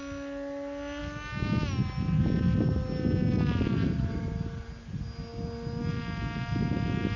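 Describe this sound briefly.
Propeller motor of a Zagi flying-wing model plane whining overhead.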